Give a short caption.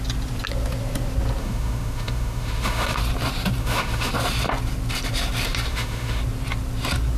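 Paper cash envelopes and cards being handled on a wooden table: soft rustling of paper with scattered light clicks and taps.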